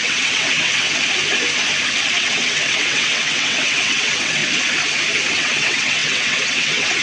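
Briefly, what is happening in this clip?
Steady rush of water running into the tanks of a recirculating fish-rearing system.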